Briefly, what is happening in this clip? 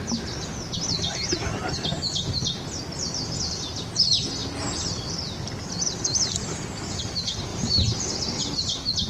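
Small birds chirping in a busy, continuous chorus of short, high notes, many of them quick downward slides.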